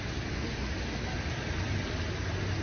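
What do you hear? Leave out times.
Steady city street background noise: a low, even rumble with a faint hiss above it and no distinct events.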